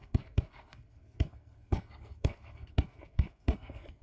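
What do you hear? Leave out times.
A stylus tapping and scratching on a writing surface during handwriting.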